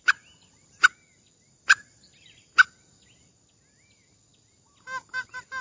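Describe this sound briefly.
Junglefowl lure call.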